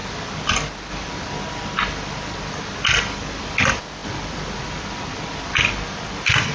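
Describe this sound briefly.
Computer keyboard keys pressed one at a time: about a dozen faint, separate clicks at a slow, uneven pace as a command is typed.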